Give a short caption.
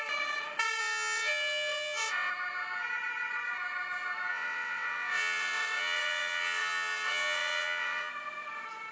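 Two-tone sirens (Martinshorn) of several fire engines and other emergency vehicles sounding at once, each stepping back and forth between a high and a low note, the sirens overlapping out of step with each other.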